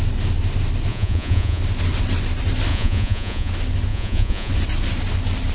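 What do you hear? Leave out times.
Cab of an EP07 electric locomotive under way: a steady, loud low rumble of the locomotive running along the track.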